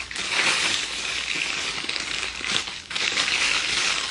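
Clear plastic packaging bag crinkling and rustling steadily as it is handled, with two brief pauses.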